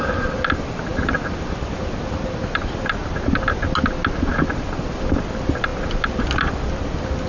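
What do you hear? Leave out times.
Irregular clicks and light metallic clinks of tree-climbing gear, carabiners and rope hardware being handled and shifted. They come in scattered clusters with quieter gaps between.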